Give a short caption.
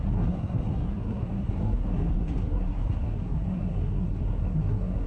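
Cabin noise of a Kintetsu 23000-series Ise-Shima Liner electric limited express under way: a steady low rumble with faint clicks now and then.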